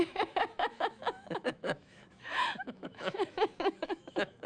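A woman laughing in a run of short, quick chuckles, with a breathy in-breath about halfway through before the chuckling goes on.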